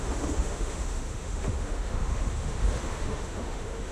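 Wind buffeting the microphone, with water washing along the hull of a kayak gliding through shallow water, and a few faint knocks.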